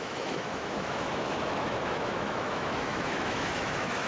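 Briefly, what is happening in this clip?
Small ocean waves breaking and washing up a sandy beach, a continuous surf that swells and eases with each wave, with wind buffeting the microphone.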